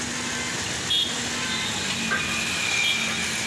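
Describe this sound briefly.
Steady road-traffic noise, with vehicle engines running and a couple of short horn toots.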